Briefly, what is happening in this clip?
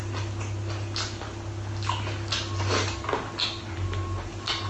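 Close-up eating sounds: wet chewing and lip-smacking as a person eats fried noodles and meat by hand, a string of short irregular clicks and smacks.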